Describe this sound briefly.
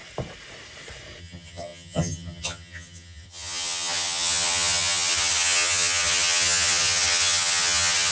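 A few knocks and clicks on the wooden sauna floor.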